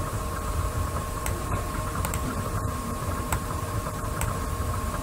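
Computer mouse clicking about six times, faint and sharp, two in quick succession near the middle, over near-silent room tone with a faint steady hum.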